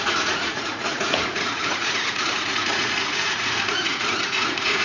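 Electric arc welding on the open rear differential, the steady crackle and sizzle of the arc as the gears are welded together to lock the diff.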